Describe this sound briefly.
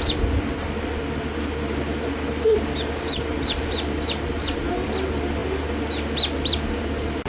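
Newly hatched Rhode Island Red chick peeping.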